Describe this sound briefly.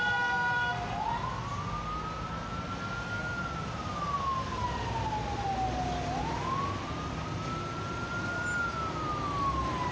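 Ambulance siren wailing: each cycle climbs quickly in pitch.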